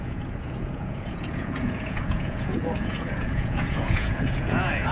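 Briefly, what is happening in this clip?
A boat engine running with wind and water noise.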